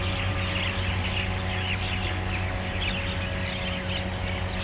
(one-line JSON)
{"title": "鐵漢堡, Lieyu Township - Birds singing", "date": "2014-11-04 09:08:00", "description": "Birds singing, Lawn mower, Abandoned military sites\nZoom H2n MS+XY", "latitude": "24.45", "longitude": "118.26", "altitude": "15", "timezone": "Asia/Shanghai"}